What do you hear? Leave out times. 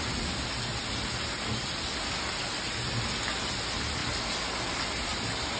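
Heavy rain pouring steadily onto a paved patio and swimming pool, with strong storm wind gusting as a low, uneven rumble underneath.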